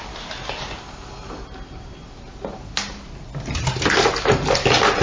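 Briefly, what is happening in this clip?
Water poured from a plastic bottle into a large pot of diced potatoes.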